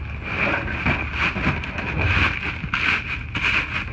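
Rustling and scraping of a backpack being lifted and pulled out of a cardboard box, coming in irregular bursts with a few light knocks.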